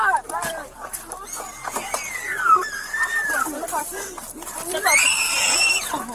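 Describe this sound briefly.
Shouting and screaming voices during a physical struggle as officers force a resisting man into a police car.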